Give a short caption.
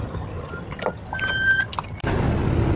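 A car creeping forward on concrete: low engine and tyre noise.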